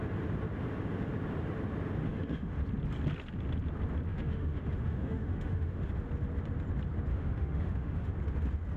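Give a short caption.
Airbus A380-800 cabin noise on final approach: a steady rush of airflow and engines.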